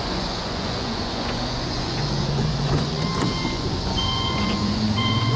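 Two sharp clicks as the car's door is opened, then the Subaru Legacy's door-open key-reminder chime beeping about once a second, over a steady background hum; the engine is not yet running.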